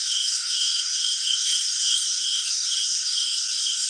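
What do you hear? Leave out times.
Evening chorus of insects.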